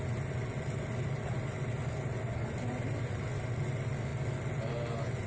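16mm film projector running: a steady mechanical whir and low hum from its motor and fan as the film runs through.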